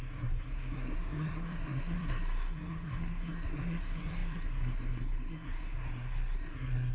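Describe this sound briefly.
Mercedes-AMG A45's turbocharged four-cylinder engine droning under heavy wind noise on a fast mountain drive, its pitch stepping up and dipping a few times with acceleration and gear changes. Rattling from the rough road surface.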